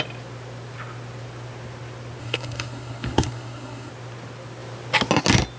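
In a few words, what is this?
tweezers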